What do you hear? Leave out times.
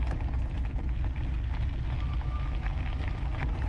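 Mountain-bike tyres rolling and crunching over loose gravel, with a steady rumble of wind buffeting the bike-mounted camera's microphone.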